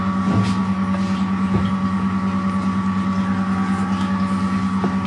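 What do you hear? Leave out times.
Steady machine hum with a constant low tone and a fainter higher whine, with a few soft knocks and scuffles from kittens playing on the floor.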